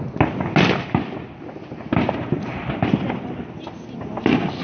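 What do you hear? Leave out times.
Fireworks going off: a string of sharp bangs and pops at uneven intervals, each with a short echo.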